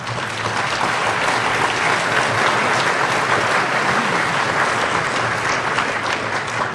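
Audience applauding: many hands clapping together, swelling over the first second and dying away near the end.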